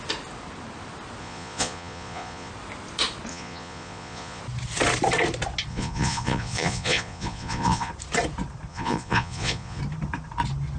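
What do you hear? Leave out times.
A few soft, wet taps as raw sheep tongues are laid by hand among sheep heads in a steel pot.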